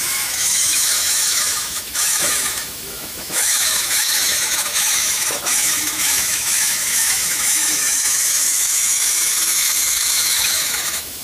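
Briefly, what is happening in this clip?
Small electric motors and plastic gears of a LEGO Technic forklift whirring as it drives and works, running in stretches that start and stop several times.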